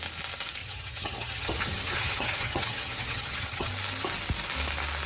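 Sliced onion sizzling in hot oil in a wok, with a spatula scraping and knocking against the wok a dozen or so times as it is stirred.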